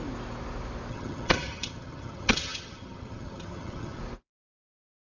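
Byrna SD CO2-powered launcher fired twice, about a second apart, each shot a sharp pop, with a fainter click just after the first shot. A steady low hum runs underneath, and the sound cuts out suddenly near the end.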